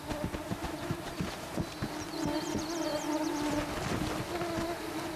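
A mosquito swarm buzzing in a steady hum, with irregular light knocks throughout.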